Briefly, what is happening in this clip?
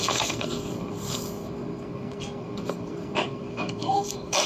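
A sheet of A4 paper being folded and creased by hand: irregular crinkles and sharp crackling clicks scattered through, over a faint steady hum.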